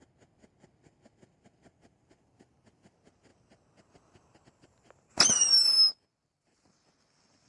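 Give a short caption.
Consumer firework cake burning: faint scattered crackles.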